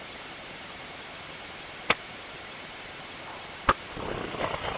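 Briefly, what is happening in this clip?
Rough, scratchy rustling of nestlings and a parent bird moving in the nest right against a tiny camera's microphone.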